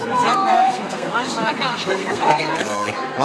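Several people talking and chatting around the microphone in a large exhibition hall, without a single clear voice; a man begins to speak near the end.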